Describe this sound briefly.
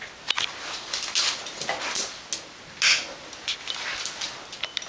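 A dog moving about close by, making irregular short noises.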